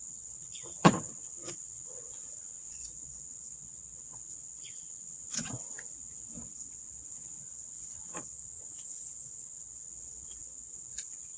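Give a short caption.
Steady high-pitched drone of insects from the riverside jungle.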